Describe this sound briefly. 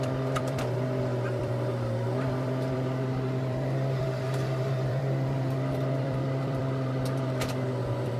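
Bobcat E10 mini excavator's three-cylinder diesel engine running steadily while digging.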